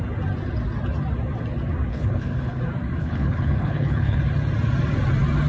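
Steady low rumble, growing slightly louder toward the end.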